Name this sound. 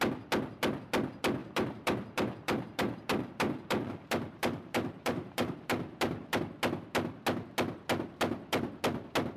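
machine gun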